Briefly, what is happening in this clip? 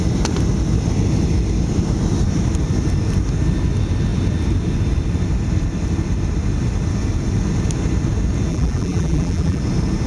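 Steady low rumble of airliner cabin noise, engines and rushing air heard from inside the cabin while the plane descends to land.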